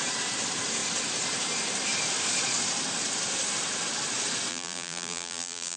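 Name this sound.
aircraft engine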